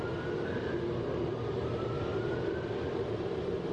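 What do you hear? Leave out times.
Car wash dryer blowers running, heard from inside the car: a loud rush of air with several rising whines one after another as the blower motors spin up, building in loudness.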